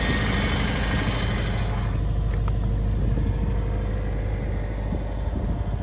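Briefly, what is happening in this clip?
Yanmar diesel engine of a Himoinsa HYW-20 kVA generator set running at a steady speed.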